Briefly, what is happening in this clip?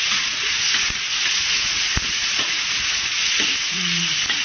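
Chicken pieces sizzling in hot oil in a wok while a metal wok spatula stirs and scrapes them around, with a steady frying hiss and the occasional sharp click of the spatula against the pan.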